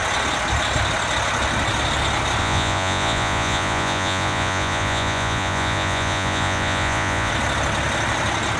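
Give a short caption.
Spartan fire engine's diesel engine running steadily.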